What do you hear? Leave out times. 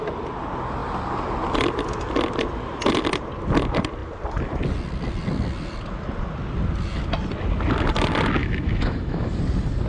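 Street noise from a moving bicycle: a steady rumble of wind on the microphone and tyres on the road, with passing traffic and frequent sharp clicks and rattles from bumps in the pavement.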